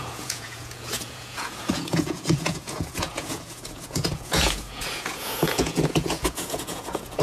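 Scattered light clicks and knocks of hands working the plastic clip fasteners at the base of a large cardboard shipping box, with a louder knock about four and a half seconds in and another near the end.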